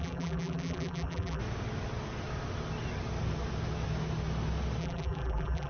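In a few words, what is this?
mechanical hum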